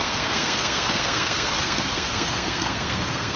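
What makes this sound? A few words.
waterfall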